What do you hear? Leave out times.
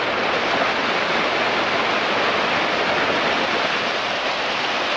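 Large mountain waterfall pouring over layered rock ledges: a steady, even rush of falling water.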